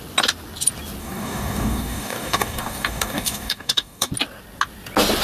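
Light metallic clicks and clinks of steel letter punches being handled and set into a wooden punch guide on a milling-machine vise, with small knocks of tools on the steel.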